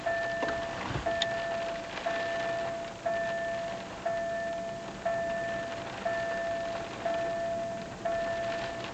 Soundscapes > Indoors
Car Ride 2
Old recording, made probably with phone, during one of many 2015's car rides. This ride took place on a rainy evening and started at a railroad crossing.
car, engine, railroad, rain, ride, train